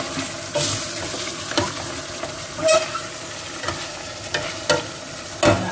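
A spatula stirring chicken curry in a stainless steel pot, knocking and scraping against the pot several times, loudest a little over two and a half seconds in and twice in quick succession near the end, over a faint sizzle of the frying food.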